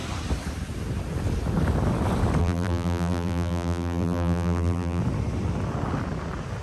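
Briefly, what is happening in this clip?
Surf washing onto a beach, rising and falling gently, with wind rumbling on the microphone.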